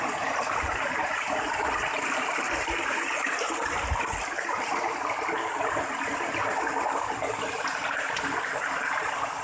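Steady rush of water from a waterfall and its stream running over rocks, heard faintly, with a few soft low knocks in the first half.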